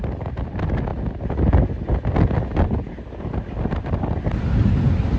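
Wind buffeting the microphone in uneven gusts at the open door of a moving passenger train, over the coach's running noise.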